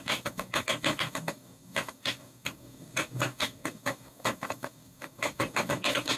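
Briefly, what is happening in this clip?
Fingernails tapping rapidly on a round, liquid-filled glass perfume bottle. The taps come in quick flurries of light clicks broken by short pauses.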